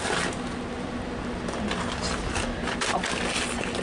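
Tissue-paper wrapping rustling as a package is handled and its yarn tie pulled away, in a few short bursts with the loudest about three seconds in.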